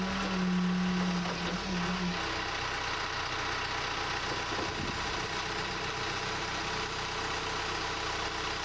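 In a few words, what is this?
diesel engine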